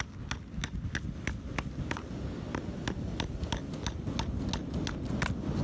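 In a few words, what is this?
hammer and chisel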